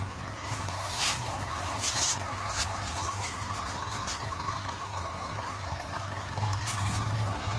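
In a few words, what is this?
model train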